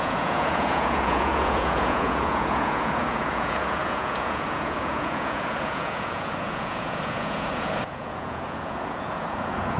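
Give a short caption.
Road traffic at a junction: single-deck buses and cars driving past.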